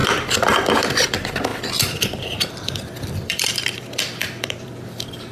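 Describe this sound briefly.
Plastic Lego pieces clicking and clattering on a tabletop as they are picked up and fitted together: a scattering of short, sharp clicks.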